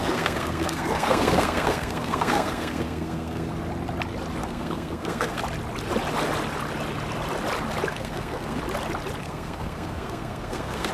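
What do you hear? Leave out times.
A boat engine drones steadily over the rush of river water.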